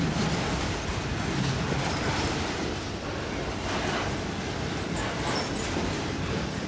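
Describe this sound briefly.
Freight train of autorack cars rolling past: a steady rumble of steel wheels on rail, with scattered clacks as the wheels cross the rail joints.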